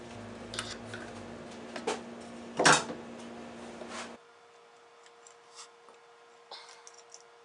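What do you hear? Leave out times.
Light metallic clicks and knocks of hands handling an aluminium routing template and its threaded posts on a guitar.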